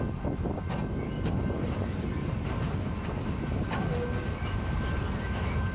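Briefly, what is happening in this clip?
Freight train of pipe-loaded flatcars rolling past: a steady heavy rumble of steel wheels on rail with scattered clicks and clanks, and two steady high tones above it.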